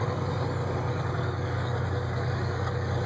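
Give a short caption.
Vehicle engine and road noise heard from inside the cab while driving, a steady low drone.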